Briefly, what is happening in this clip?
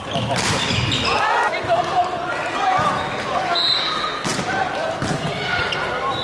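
Indoor volleyball rally: sharp ball hits and thumps, with players shouting and calling out, echoing around a large sports hall.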